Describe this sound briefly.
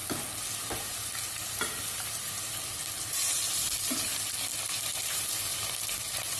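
Raw chicken pieces sizzling in hot oil in a pot with sautéed ginger, onion and garlic.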